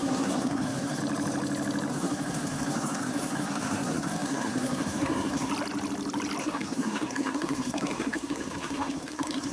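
A model steam boat's small steam engine and boiler running, with a steady hum and a fast flutter. Crackling and sputtering take over in the second half.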